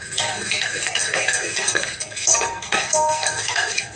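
Wire whisk beating thin semolina cake batter in a stainless steel bowl: quick, irregular clicking and scraping as the wires knock against the bowl. It ends with one louder clink that rings briefly.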